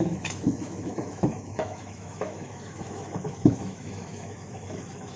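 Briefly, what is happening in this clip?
Steady splashing of water pouring into a pond, with scattered light knocks and rustles from a pond pump and its cardboard box being handled.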